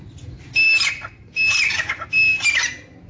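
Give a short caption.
Grey francolins calling.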